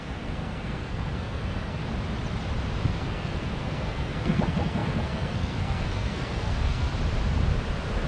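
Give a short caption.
Strong storm wind gusting through riverside trees and buffeting the microphone as a storm approaches.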